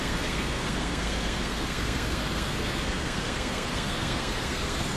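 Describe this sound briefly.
Steady outdoor background hiss.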